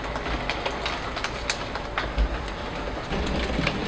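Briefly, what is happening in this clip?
Small paper-covered legged robot moving, its motors and leg mechanism giving a dense, irregular run of mechanical clicks and ticks.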